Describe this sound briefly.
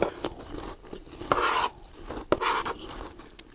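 Mouthfuls of freezer frost chewed close to a clip-on microphone: a dense run of irregular crunches, coming in clusters.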